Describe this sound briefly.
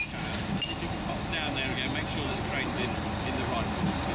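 Heavy diesel machinery at a crane site, the mobile crane and trucks, running steadily, with voices faint in the background.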